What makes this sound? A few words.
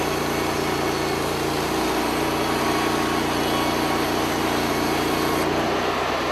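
sawmill engine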